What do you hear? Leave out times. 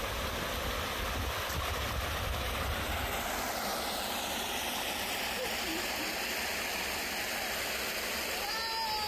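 Steady rush of creek water spilling over a low concrete weir.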